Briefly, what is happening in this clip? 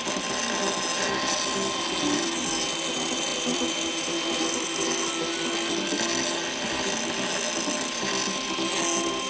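Angle grinder with a grinding wheel running against the steel edge of a lawn mower blade: a steady motor whine over an even grinding hiss as the edge is ground.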